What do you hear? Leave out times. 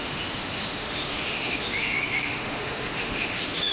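Birds calling and singing without pause, in short chattering phrases of high notes.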